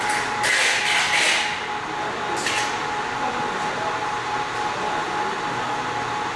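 Steady whir of a ZM-R720 BGA rework station's hot-air blower during a heating cycle, with a thin steady whine under it. Two short hisses come about a half and two and a half seconds in.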